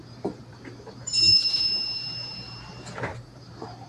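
A single high-pitched chime, like a notification ding, struck about a second in and fading away over about a second and a half, over a faint low hum and a few small clicks.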